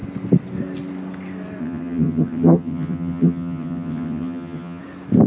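A steady low mechanical hum, like an engine running at idle, with a few short faint vocal sounds over it.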